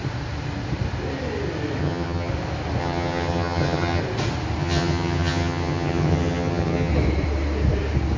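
Toyota Hilux 3RZ 2.7-litre four-cylinder engine idling steadily, with three sharp clicks about half a second apart a little past the middle.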